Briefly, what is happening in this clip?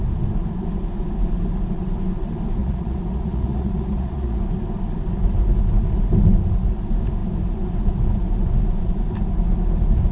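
Steady low rumble of a car travelling at motorway speed, mostly road and tyre noise. Five or so short, louder swells break through it, such as passing vehicles or bumps in the road.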